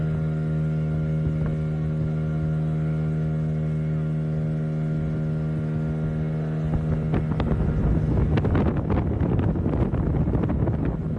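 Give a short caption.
Motorboat engine running with a steady hum at an unchanging pitch.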